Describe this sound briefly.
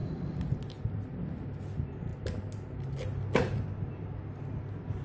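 Hands handling a cardboard parcel and picking and pulling its white packing tape off, giving scattered scratches and clicks.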